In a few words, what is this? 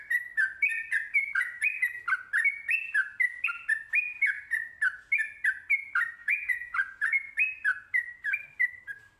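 bulbul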